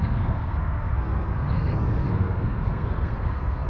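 Wind buffeting the microphone, a steady low rumble, with faint bird chirps from about two seconds in.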